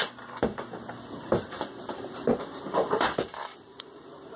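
Footsteps on wooden stairs: a run of sharp, irregular footfalls about a second apart, fading out near the end.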